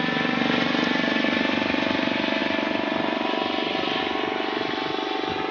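Helicopter flying overhead: a rapid, even beat from the rotor blades under several steady engine tones, easing a little near the end.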